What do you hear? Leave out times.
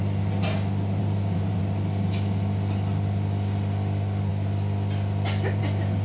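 Samsung front-load washing machine running with its drum turning: a steady, loud hum with a few sharp knocks. This is the drum noise that comes from worn drum bearings, which are to be replaced along with the seal.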